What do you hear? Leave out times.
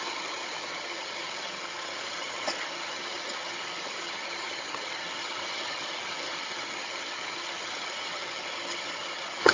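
Metal cookware and utensils clinking and knocking over a steady hiss.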